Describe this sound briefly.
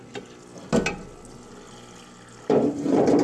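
Degreaser splashing and pouring in a parts-washer tank as an Ironhead engine case half is washed and tipped up to drain.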